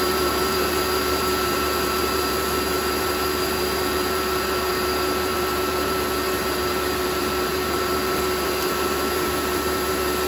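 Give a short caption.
A few clicks.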